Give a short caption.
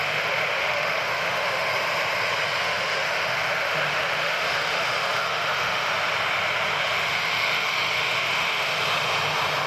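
Jet airliner's engines running steadily at low power as it taxis.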